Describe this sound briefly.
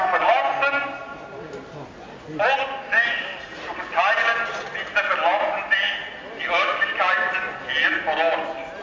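A man's voice speaking in a run of phrases with short pauses; the words are not made out.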